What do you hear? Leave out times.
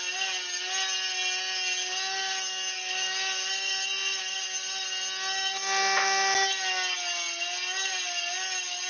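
Table saw running and ripping boards fed through its blade, a steady machine tone with cutting noise.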